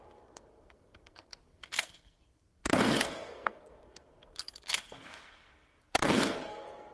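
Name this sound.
shotgun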